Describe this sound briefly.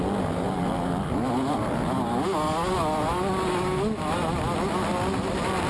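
TM MX 125 two-stroke motocross engine at racing speed, heard close up from the bike itself, its pitch climbing and dropping again and again as the rider works the throttle and gears.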